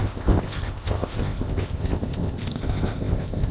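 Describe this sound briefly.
Wind buffeting the microphone of a runner's body-worn action camera, a steady low rumble, with short scattered taps from the runner's footfalls on wet asphalt.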